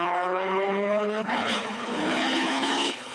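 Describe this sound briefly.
Rally cars at full throttle on a stage, engines revving hard and falling back through gear changes as they pass. The sound cuts abruptly from one car to the next a couple of times.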